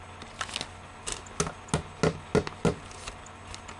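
A run of about ten sharp taps, the loudest five coming evenly, about three a second, in the middle.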